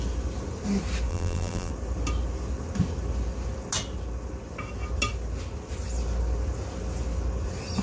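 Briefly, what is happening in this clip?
Metal tongs clinking against stainless steel skillets as pieces of cooked steak are lifted out and set into another pan: a few sharp separate clinks.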